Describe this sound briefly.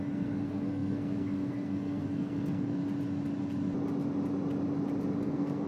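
Steady road and engine drone heard from inside a car's cabin at highway speed, with a constant low hum.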